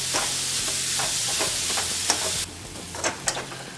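Grated ridge gourd frying in a metal kadhai with a steady sizzle while a spatula stirs it, with short scrapes of the spatula on the pan. The sizzle drops off sharply near the end, leaving a few fainter scrapes.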